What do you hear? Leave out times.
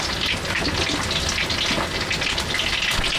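Stone roller crushing and rubbing spice seeds on a flat stone grinding slab (Nepali silauto and lohoro): a steady gritty crackle made of many small crunches.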